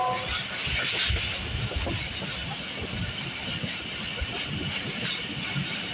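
Passenger train running at speed, heard from a coach window: a steady rumble of wheels on track with irregular knocks and rushing air. A train horn blast cuts off about half a second in.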